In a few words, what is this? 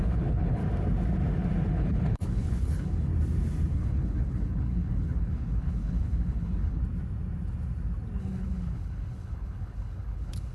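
car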